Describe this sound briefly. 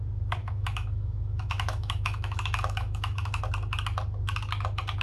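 Typing on a Basketweave-PCB mechanical keyboard with stock Alpaca v2 linear switches, an FR4 plate and PBT keycaps.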